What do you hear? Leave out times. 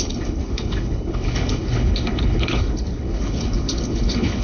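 Coolant dripping and trickling from a cracked plastic radiator drain valve into a funnel and catch pan, with a few faint ticks, as the radiator starts to drain.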